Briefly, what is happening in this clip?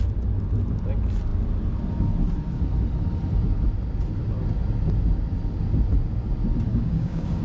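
Steady low rumble inside a sleeper train carriage.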